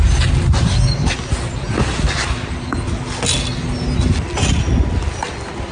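Tennis rally: a string of sharp racket-on-ball strikes and ball bounces a second or so apart, the loudest strike about five seconds in, with footsteps shuffling on the clay court between shots.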